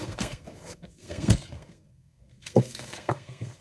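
Hands handling things on a table close to the microphone: scratchy rustling and scraping with a few sharp taps and knocks.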